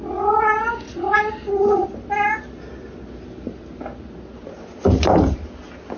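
A cat meowing four times in quick succession, then a loud, short knock about five seconds in.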